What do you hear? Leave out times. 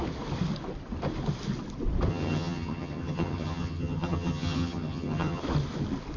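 Wind buffeting the microphone in uneven gusts out on an open boat, a deep rumbling hiss that rises and falls.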